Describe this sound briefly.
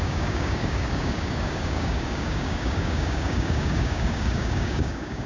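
Niagara Falls' water rushing steadily over the brink, heard close up as a dense hiss with a heavy low rumble.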